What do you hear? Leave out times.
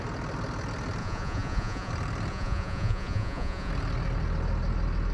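Fendt 926 Vario's six-cylinder, 6.9-litre diesel engine running steadily, heard from inside the tractor cab.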